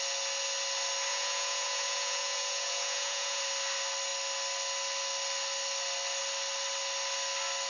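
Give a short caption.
Metal lathe running with a steady motor-and-gear whine while a drill bores into the steel stub shaft held in its chuck.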